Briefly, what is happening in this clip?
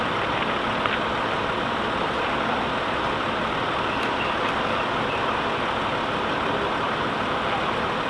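Steady running noise of idling vehicles.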